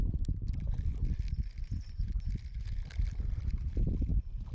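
Water lapping and trickling at night under a fishing pier, mixed with an irregular, gusty rumble of wind on the microphone.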